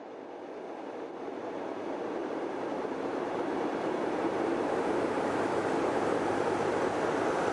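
A steady rushing noise with no pitch, fading in from silence and growing slowly louder.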